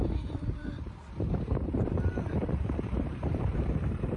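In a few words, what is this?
wind noise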